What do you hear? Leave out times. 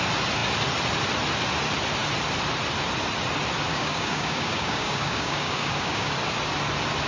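Steady, dense mechanical noise of many cup-chain making machines running at once.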